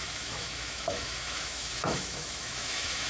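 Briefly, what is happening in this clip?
Sliced mushrooms, onions and peppers sizzling in a skillet as a wooden spatula stirs them.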